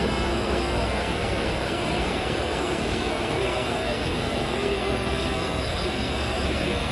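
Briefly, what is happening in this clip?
Airbus A320 jet airliner's engines running at approach power as it passes close on final and touches down, a steady jet noise.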